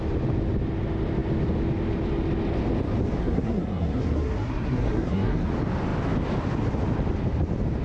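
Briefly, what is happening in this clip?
Wind rushing over an action camera mounted on the roof of a minibus that is being carried on a moving car transporter truck, mixed with the truck's steady engine and tyre noise.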